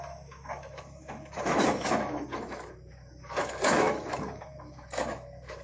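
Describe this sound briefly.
Hitachi 110 MF excavator's diesel engine running with a steady low hum while the machine works, with a person talking in short bursts over it.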